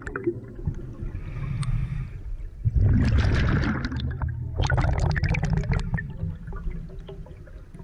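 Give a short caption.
Scuba diver's regulator breathing underwater.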